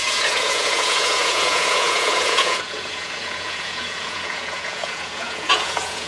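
Raw mutton pieces dropped into hot mustard oil with onions in a pressure cooker, setting off a loud sizzle that falls to a quieter, steady frying hiss about three seconds in. A metal ladle stirs the meat and clinks against the pot near the end.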